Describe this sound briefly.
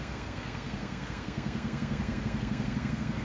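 Street traffic.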